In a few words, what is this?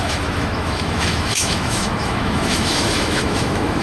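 ambience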